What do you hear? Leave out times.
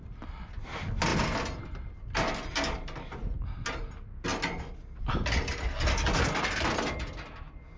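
Repeated clanks, bangs and scraping of sheet metal as a scrap appliance is wrestled free and moved about.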